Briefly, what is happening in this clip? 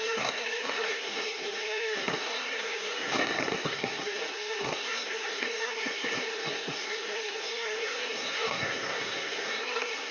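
Electric hand mixer beating thick boiled icing in a stainless steel bowl: it switches on suddenly, runs at a steady hum with irregular knocks as the beaters hit the bowl.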